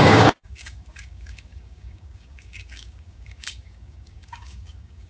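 Prairie dogs crunching and chewing crisp yellow snacks: a scatter of small, sharp crunches. A loud rushing noise cuts off suddenly about half a second in.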